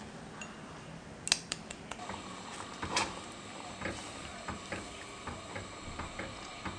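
Silicone spatula stirring a heating orange juice, sugar and cornstarch mixture in a saucepan, knocking and scraping against the pot with repeated light clicks. A sharper knock comes about one and a half seconds in and another near the end.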